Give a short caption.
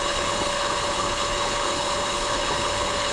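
A few sharp knocks and clatters.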